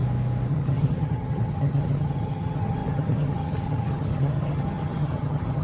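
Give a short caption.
A steady low mechanical hum over a constant background rumble.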